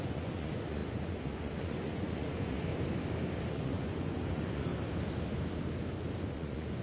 Wind at Ocean shore.
This is the sound of wind at the ocean shore. Recorded in stereo with a Sony PCM-D100.
ocean, Sony-PCM-D100, wind, seaside, beach, wave, coast, water, field-recording, coastal, shore, sea, surf, windy